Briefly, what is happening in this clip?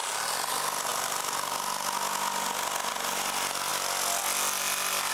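A few faint knocks.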